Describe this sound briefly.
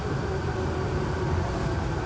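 Hyundai Rotem R-Train electric multiple unit running along the track, heard from inside the carriage: a steady rumble of wheels and running gear.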